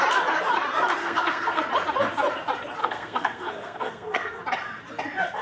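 Theatre audience laughing, loudest at first and dying down over the last few seconds.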